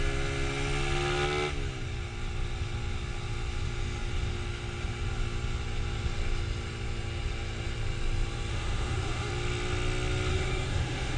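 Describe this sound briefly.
Motorcycle engine running under way, with wind rushing over the microphone.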